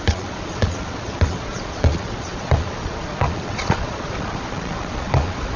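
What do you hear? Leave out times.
A steady series of sharp knocks from hand work on the soil of a garden bed.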